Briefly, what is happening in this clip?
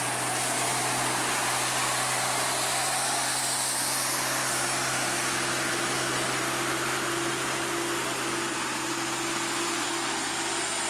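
Heavy diesel trucks, among them an Isuzu Giga bulk-cement tanker, running under load up a steep climb: a steady engine drone with road noise.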